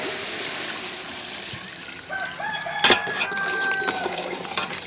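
Coconut milk poured into a pot of hot chicken curry, hissing and bubbling. About halfway through, a rooster crows for a couple of seconds, and a metal ladle knocks once against the pot.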